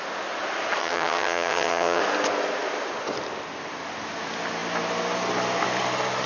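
Ferrari supercars driving past. First a passing car swells and fades, then a Ferrari 458 Spider's V8 runs at low, steady revs as it rolls slowly by, its note rising slightly near the end.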